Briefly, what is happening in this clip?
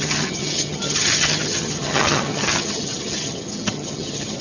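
Dry, dusty dirt chunks crushed and crumbled between gloved hands, with a continuous gritty crunching and crackling as the lumps break and the crumbs fall back onto loose dirt.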